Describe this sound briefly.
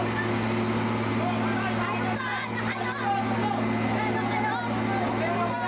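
Fire truck engine running steadily to drive the hose pump, a constant low drone, with many people shouting and talking over it.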